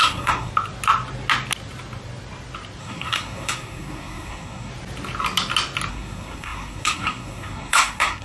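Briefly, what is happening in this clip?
Irregular sharp plastic clicks and taps from a new Goojodoq wireless mouse being handled and turned over in the hands, some coming in quick clusters.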